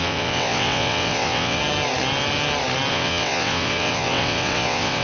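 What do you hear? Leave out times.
Two long-bar chainsaws running at full throttle, ripping a log lengthwise into planks; the engine pitch wavers up and down in a quick repeating rhythm as the saws work through the cut.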